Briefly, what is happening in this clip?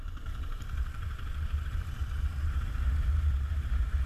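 2009 Harley-Davidson Dyna Super Glide's air-cooled Twin Cam 96 V-twin running under way, a deep, steady rumble.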